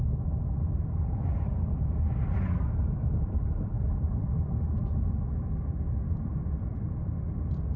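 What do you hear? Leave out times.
Car engine and road noise heard from inside the cabin while driving. The noise fades as the car slows almost to a stop.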